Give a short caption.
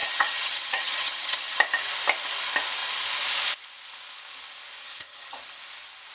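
Crushed green chillies and small onions sizzling as they are tipped into hot oil with ginger and garlic in a pan, with sharp clicks and scrapes of a spatula against the pan and bowl.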